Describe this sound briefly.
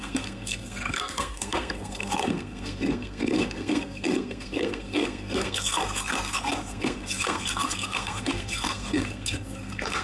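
A person biting and chewing hard ice.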